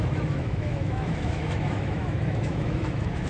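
Loud, steady low rumble of busy background noise with faint voices mixed in.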